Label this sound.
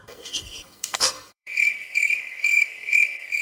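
cricket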